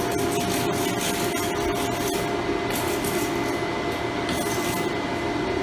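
Arc welding set running with a steady hum and hiss, with scattered crackles in the first couple of seconds and a short, louder rasp near the end.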